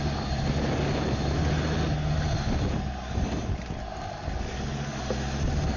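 Land Rover Discovery 2's Td5 five-cylinder turbodiesel running at low revs, heard from inside the cabin over rough ground. The engine note drops back about three seconds in and picks up again about two seconds later.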